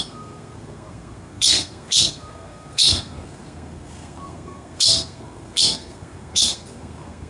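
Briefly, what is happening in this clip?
Ultramarine grosbeak (azulão), a bird coming out of its molt, giving short, sharp chip calls: some single, some in quick runs of three to five.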